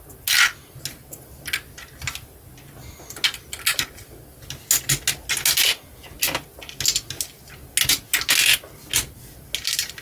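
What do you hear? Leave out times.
Plastic LEGO bricks clicking and snapping as they are handled and pressed onto a small car model.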